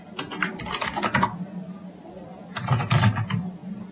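Computer keyboard typing in two short bursts of keystrokes, the first about half a second in and the second about three seconds in.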